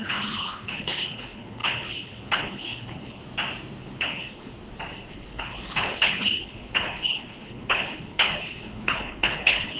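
Chalk writing on a chalkboard: a quick, irregular series of taps and short scratchy strokes, one every half second or so.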